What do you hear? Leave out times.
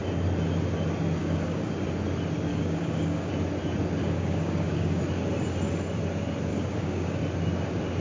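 Heavy diesel machinery running steadily: the engine drone of large Hitachi EX1200 excavators on a floating crane working coal in a barge, a continuous low hum.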